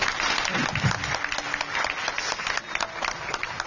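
An audience applauding: many hands clapping in a dense, uneven patter.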